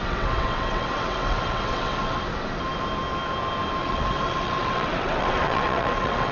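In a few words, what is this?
reversing alarm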